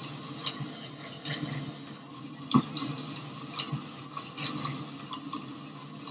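Handling noise of a phone recording: scattered clicks, knocks and rustling of clothing against the phone over a low steady hum, with one sharper knock about two and a half seconds in.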